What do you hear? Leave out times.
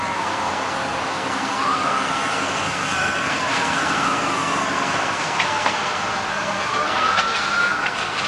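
Emergency vehicle sirens wailing, slowly rising and falling, two of them overlapping at times.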